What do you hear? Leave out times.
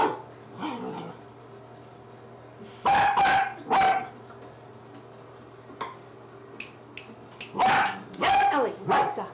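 A dog barking at a cat.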